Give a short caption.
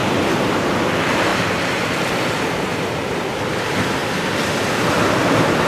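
Ocean surf: small waves breaking and washing up a sandy beach, a continuous rushing that swells and eases with each wave.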